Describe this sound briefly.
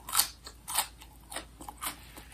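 A person chewing and biting crisp raw vegetables such as cabbage and green onion close to the microphone: quick, uneven runs of sharp crunches.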